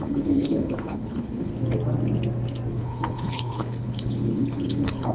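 Glue slime, freshly activated, being stirred with a wooden craft stick in a plastic tub: faint wet squishing with scattered small clicks.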